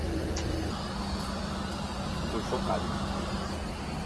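Steady low hum and air rush of a Boeing 777 airliner cabin, with a short click about half a second in and brief faint voices near the end.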